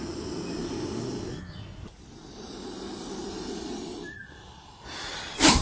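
Indian cobra hissing in two long exhalations, followed by one sharp, loud thump about five and a half seconds in, after which the sound cuts off.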